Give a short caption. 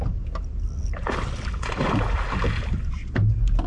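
Water sloshing against a boat, under a steady low rumble.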